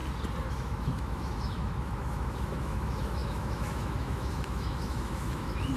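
Microfiber towel rubbing over a car hood, wiping off detail spray: a soft, steady scuffing over a low outdoor background rumble, with a few faint clicks.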